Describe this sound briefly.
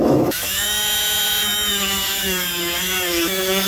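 Handheld rotary tool running as it cleans the threaded metal parts of a 1930s Rain King sprinkler.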